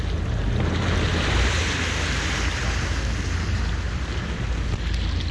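Steady wind buffeting the microphone as a low rumble, over the wash of the sea and the boat.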